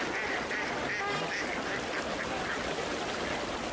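A flock of waterfowl calling: many short calls overlapping one another, several a second.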